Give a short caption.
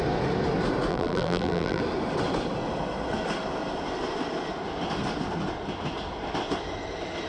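ЭП3Д electric multiple unit passing close along the platform at speed, its wheels clattering on the rails.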